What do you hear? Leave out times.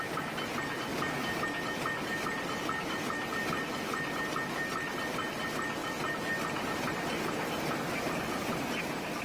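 Rapier weaving loom running at speed: a loud, steady, fast mechanical clatter that keeps an even rhythm throughout.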